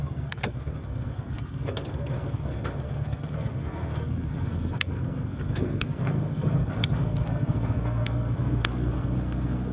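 Steady low hum of a car's engine and road noise heard from inside the cabin, growing a little louder about halfway through. Scattered sharp ticks of rain hitting the windshield come and go over the top.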